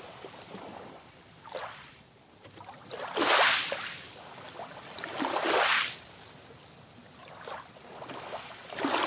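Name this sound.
ocean waves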